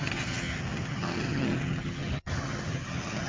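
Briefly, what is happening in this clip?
Dirt bike engines running and revving as they ride a banked wooden wall.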